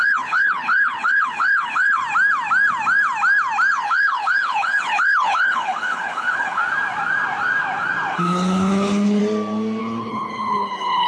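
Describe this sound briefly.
Emergency vehicle sirens in three clips.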